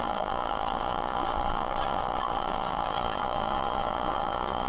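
A multirotor drone's motors and propellers whirring steadily, a continuous hum with several held pitches.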